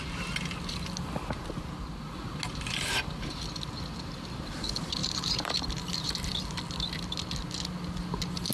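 Handling noise from a baitcasting rod and reel as a swimbait is reeled in and lifted from the water: three sharp clicks or knocks about three seconds apart, the first the loudest, over a low steady hum.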